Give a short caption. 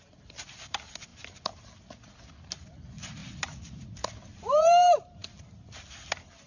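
Baseball infield practice: scattered sharp clicks and knocks of baseballs being hit, hitting the dirt and popping into leather gloves, over low outdoor background noise.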